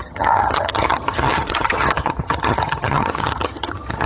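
Fishing tackle and plastic packaging being handled: a dense run of small clicks, rattles and crinkles while a soft-plastic paddle-tail trailer is taken out and fitted to a chatterbait.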